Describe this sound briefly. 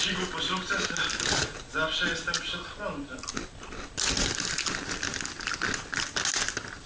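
Television dialogue played through a TV set's speaker, broken by sharp crinkling and rustling noises several times.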